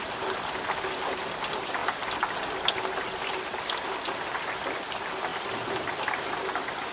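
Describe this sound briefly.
Steady summer rain falling, with many separate drops striking close by, scattered sharp ticks over an even wash of rain noise.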